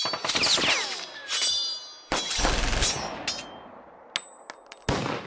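A run of loud bangs and metallic clangs that ring on after each hit: three heavy hits a few seconds apart, a falling whine about half a second in, and a few lighter clinks near the end.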